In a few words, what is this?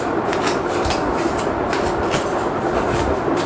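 hair combing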